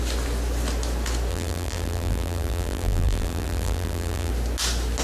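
Plastic snaps on a cloth diaper cover being pressed shut: a few faint clicks, then two sharp clicks about half a second apart near the end, over a steady low hum.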